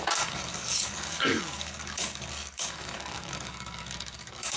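Two Beyblade spinning tops spinning in a plastic stadium bowl, with a steady low whir and a few sharp clacks as they strike each other or the stadium wall.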